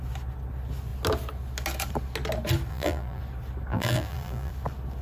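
Scattered, irregular mechanical clicks and knocks at an industrial walking-foot sewing machine as fabric and thread are worked by hand at the needle, over a low steady hum, with a louder knock about three and a half seconds in. There is no run of steady stitching.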